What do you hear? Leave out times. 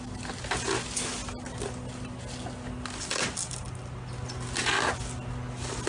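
Two dogs tearing and chewing dry fronds and leaves on a wooden deck.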